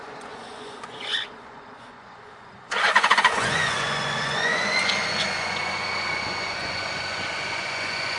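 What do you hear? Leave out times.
A few clicks.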